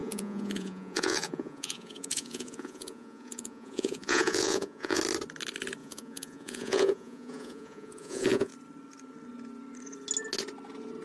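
Hard plastic clicking and knocking, with about six sharp loud clicks spread irregularly, as an LED bulb is pushed into a white plastic test socket and the socket's switch is pressed. A faint steady hum runs underneath.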